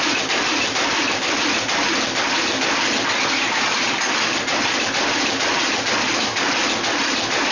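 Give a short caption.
Type-casting machine running, casting type from molten type metal: a steady, even mechanical clatter of rapid metallic clicks with no pauses.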